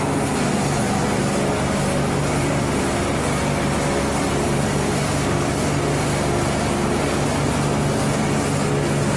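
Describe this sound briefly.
Walk-behind laser screed's engine running steadily at a constant pitch as the machine screeds wet concrete.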